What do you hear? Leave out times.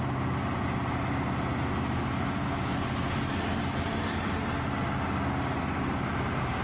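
Heavy diesel engine of a Nissan Diesel dump truck pulling steadily at low speed up a steep grade, with a steady low drone throughout.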